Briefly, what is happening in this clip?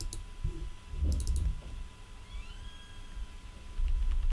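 Computer clicks and key presses while editing on screen.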